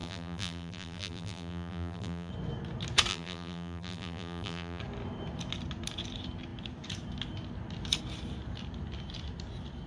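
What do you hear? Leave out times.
Plastic parts of a Transformers Legacy United Sandstorm figure being handled and squeezed together: scattered small clicks and rattles.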